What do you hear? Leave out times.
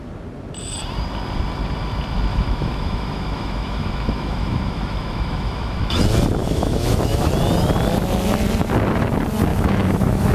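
Multirotor camera drone's electric motors and propellers, heard close from its own onboard camera.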